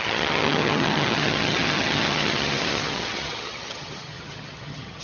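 A wave breaking and rushing up a steep shingle beach in a rough sea. The hiss swells over about a second and dies away over the next few seconds.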